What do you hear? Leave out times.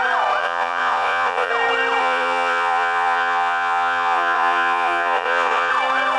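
Several sirens wailing together, their pitches rising and falling out of step over steady held tones, sounding for the two-minute silence at 09:05 on 10 November that marks the moment of Atatürk's death.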